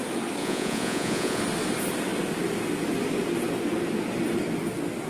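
Automatic tunnel car wash machinery running: a steady, even rumble and rush with no let-up.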